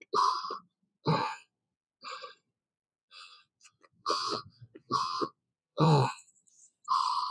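A man's short, forceful exhalations, about one a second, in time with the jumps of plank jacks: breathing hard from exertion. One breath about six seconds in is voiced, like a grunt.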